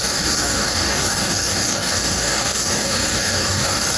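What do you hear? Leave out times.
Accu-Turn brake lathe running on automatic feed, its twin cutting bits shaving a brake rotor: a steady hiss over a low motor hum. The sound holds even, with no jumping, the sign of consistent tool contact on the rotor.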